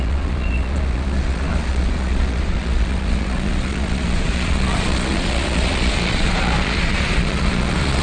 Rainy Day, Traffic noise and the crowd, Sony PCM D50 + Soundman OKM II